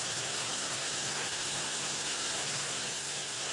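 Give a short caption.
Heavy rain pouring down steadily on a paved yard and foliage.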